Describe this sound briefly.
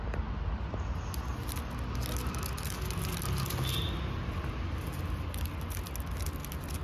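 Loose gravel stones clicking and crunching as a kitten paws at them and rubs its back on them: an irregular run of small quick clicks over a steady low rumble.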